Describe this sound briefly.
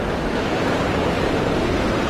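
Lake Michigan surf washing steadily onto the shore, with wind buffeting the microphone.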